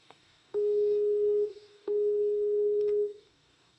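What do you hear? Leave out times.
Outgoing ringing tone of an internet video call played through the computer's speakers.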